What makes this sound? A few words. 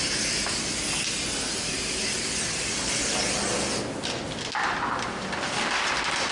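paper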